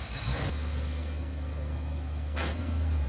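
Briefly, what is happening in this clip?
Ford 289 V8 running just after a cold start, idling while it warms up before carburetor adjustment.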